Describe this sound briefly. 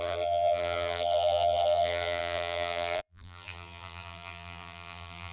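Small electric gear motors of RC toy construction vehicles whining steadily.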